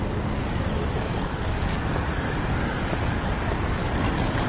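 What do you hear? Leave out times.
Steady road-traffic noise from passing cars and trucks, a continuous low rumble.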